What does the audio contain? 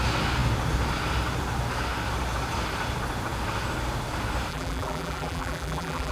Soundscapes > Urban
A recording of a construction vehicle moving around a site.
ambience, field, recording